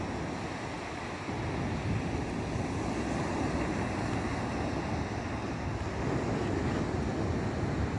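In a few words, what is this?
ocean waves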